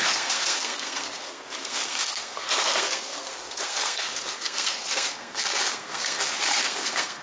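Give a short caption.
Clear plastic wrap crinkling and EVA-foam angel wing feathers rustling as the wings are handled and turned over, with a few sharp crackles of the plastic.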